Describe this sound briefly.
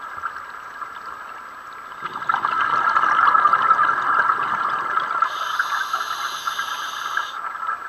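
A scuba diver breathing underwater through a regulator.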